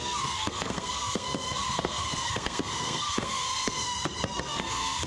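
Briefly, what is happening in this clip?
A continuous fireworks barrage of rising shells and fountains, firing without a break: a dense stream of short, repeated whistles over constant crackling and popping.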